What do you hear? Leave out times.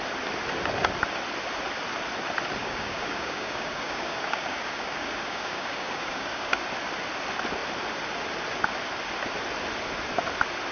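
Shallow creek water running steadily over riffles, an even rush, with a few brief sharp ticks scattered through it.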